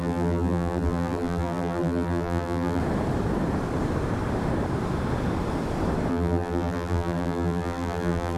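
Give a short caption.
KTM 990 Super Duke's V-twin engine running at a steady cruising speed, heard from the rider's helmet under heavy wind rush over the microphone.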